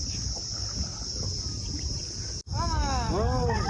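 Steady high-pitched buzzing of an insect chorus in mangrove forest. It breaks off for an instant about two and a half seconds in, then returns under a voice rising and falling in pitch.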